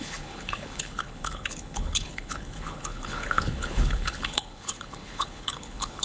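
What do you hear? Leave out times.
Bubblegum chewed and cracked close to the microphone: many sharp, irregular snaps over wet chewing.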